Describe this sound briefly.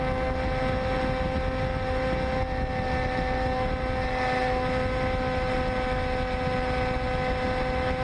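Brushless electric motor (Turnigy G10, 810 kV) spinning a 12x6 propeller at a steady speed, heard from a camera on board the flying RC plane: a steady whine at one pitch over low wind rush on the microphone.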